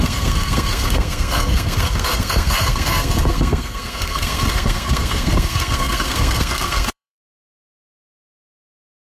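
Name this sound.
electric motor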